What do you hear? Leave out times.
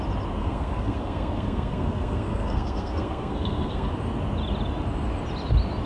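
Distant steam locomotive working its train, a steady low rumble.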